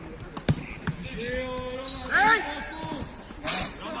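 A football kicked once, a sharp thud under a second in, followed by players shouting to each other.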